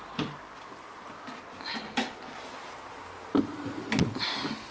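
Tilt-out compartment of a flat-pack shoe cabinet being opened and handled: four separate knocks and clicks, the loudest two a little over three and a half and about four seconds in.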